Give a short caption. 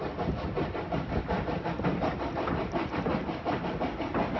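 Steam locomotive Victor hauling its coaches under way, heard from a carriage window: a steady rhythmic clatter of wheels over rail joints mixed with the engine's exhaust and hiss.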